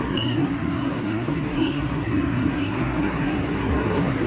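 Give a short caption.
Interior running noise of an MTR M-Train electric multiple unit.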